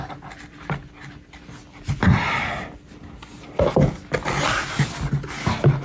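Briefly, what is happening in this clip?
Thick cardboard game pieces being handled and slotted together: scattered taps, clicks and rubbing of chipboard.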